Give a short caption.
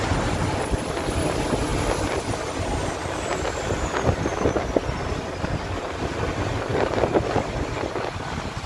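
Cab noise of a Peterbilt truck on the move: its diesel engine and the road give a steady low rumble.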